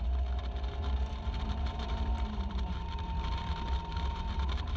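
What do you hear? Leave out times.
Caterham Seven race car's engine heard from the cockpit.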